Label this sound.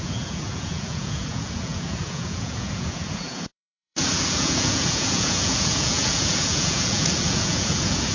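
background noise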